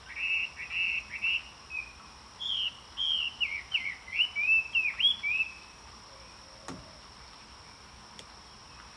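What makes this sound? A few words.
rain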